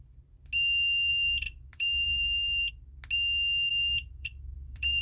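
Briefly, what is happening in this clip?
Handheld remote-control tester beeping as the repaired Land Rover key fob's buttons are pressed.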